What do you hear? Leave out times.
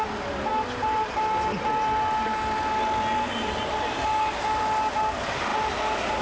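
A vehicle horn held down almost without pause, its steady tone broken by many short, irregular gaps, over the engine and tyre noise of slow-moving vehicles.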